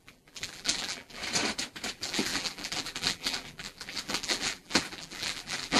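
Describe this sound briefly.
Scissors snipping open a plastic postal mailer bag, with the plastic rustling and crinkling as it is handled and torn open. The sounds come in irregular clusters.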